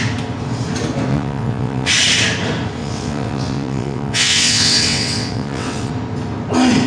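A man's forceful hissing exhalations, one with each rep of a heavy incline barbell bench press (275 lb), coming about every two seconds. The last breath, near the end, carries a short strained grunt.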